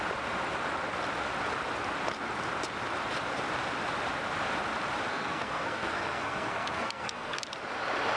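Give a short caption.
Steady rush of river water flowing below a dam.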